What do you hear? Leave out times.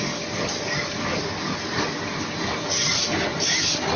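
Automatic facial tissue film packing machine running with a steady mechanical clatter.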